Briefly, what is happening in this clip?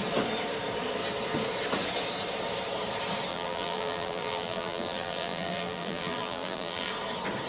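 Steam locomotive standing at rest and hissing steam steadily, while railway coaches move off over the points with a high squeal from their wheels.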